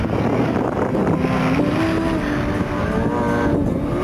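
Snowmobile engines running under throttle, their pitch shifting up and down as the sleds ride through powder.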